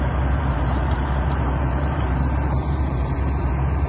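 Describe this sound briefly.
Large diesel engine of a Wirtgen W220 cold planer running steadily, a deep even drone with a low hum that holds at the same level throughout.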